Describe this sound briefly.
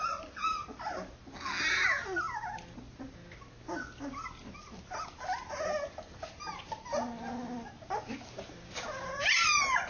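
Kuvasz puppies play-wrestling: a busy run of small growls, whimpers and yips.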